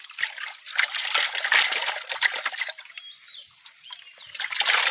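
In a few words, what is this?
water splashing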